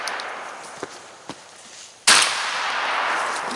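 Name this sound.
gunshot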